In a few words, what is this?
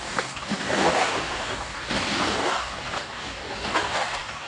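water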